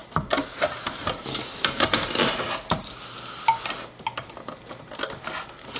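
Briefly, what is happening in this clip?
Plastic case of a Verizon 4G LTE home internet gateway being worked off its inner frame: repeated plastic clicks, knocks and scraping, with a pocket-knife blade scraping between the case and the frame to free tape that keeps catching on the inner button.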